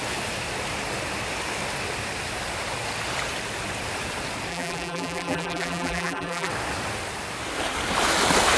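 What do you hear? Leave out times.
Shallow seawater washing over a low, seaweed-covered rock shelf.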